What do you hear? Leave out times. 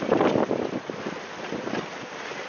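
Toyota vehicle crawling over a rocky dirt trail, heard from inside the cab: a steady run of driving noise broken by many short knocks and rattles as the wheels and body jolt over stones and ruts.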